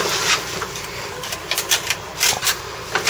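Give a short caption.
Walking noises.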